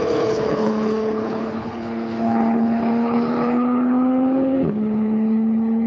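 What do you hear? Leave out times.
Sports car engines on a race track.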